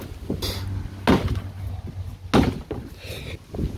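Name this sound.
cardboard box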